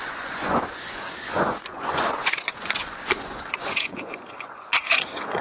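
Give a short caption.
Wind rushing over a high-power rocket's onboard camera as the rocket falls back toward the ground.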